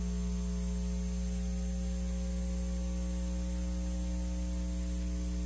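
Steady electrical mains hum with a faint buzz, a low drone with several even overtones that runs unchanged throughout.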